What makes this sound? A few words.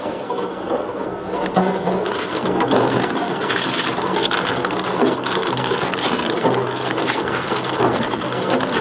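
fruit mill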